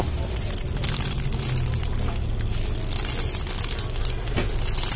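Clear plastic packaging crinkling in irregular crackles as a bagged pack of squishy toys is picked up and handled.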